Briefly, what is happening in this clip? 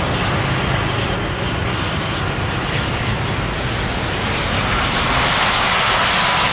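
Jet engines of a Super Air Jet Airbus airliner running as it rolls along the runway.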